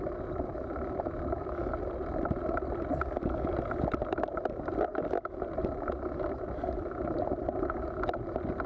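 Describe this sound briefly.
Mountain bike rolling fast down a rough dirt track: steady wind rush and tyre rumble on the handlebar-mounted camera, with frequent rattling clicks as the bike goes over bumps.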